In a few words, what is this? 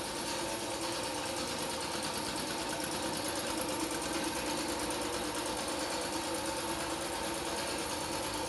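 air compressor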